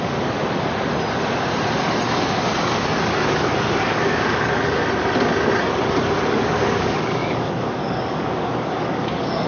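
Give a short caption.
City street traffic noise: cars running and passing in a steady rush.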